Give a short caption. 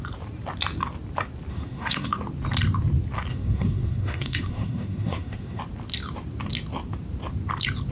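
Close-miked eating: a person biting and chewing puri, potato bhujia and crisp fried okra, with many small crunches and wet mouth clicks.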